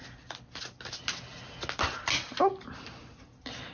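Angel Answers oracle cards being shuffled by hand: a run of soft, quick flicks of card stock, fairly quiet, with a brief spoken "oh" a little past the middle as cards come loose from the deck.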